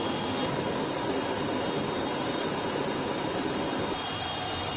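An aircraft turbine running steadily: a constant rush with a thin high-pitched whine over it. The sound shifts abruptly twice, about a second in and again near the end.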